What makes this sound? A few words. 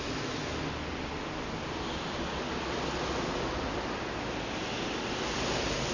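go-kart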